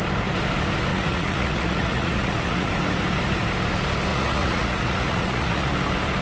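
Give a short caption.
City traffic noise heard while driving along a busy avenue.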